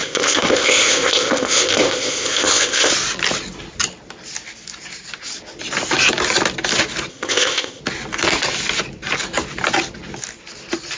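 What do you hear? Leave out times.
Perforated cardboard doors of a gift box being torn open by hand: tearing and rustling card with sharp snaps, in several bursts separated by short pauses.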